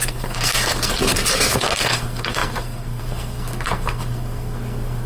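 Paper packing slip rustling and crinkling as it is unfolded and handled: a quick run of crisp crackles over the first two and a half seconds, then one more about four seconds in.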